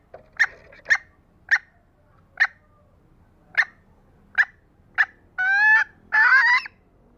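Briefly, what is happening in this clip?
Red junglefowl hen clucking, a hen lure call.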